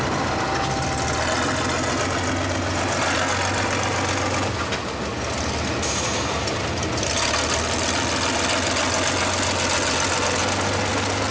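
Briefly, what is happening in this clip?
Heavy diesel engine of an 8x8 Tatra trial truck working under load as it crawls over muddy mounds. It runs steadily.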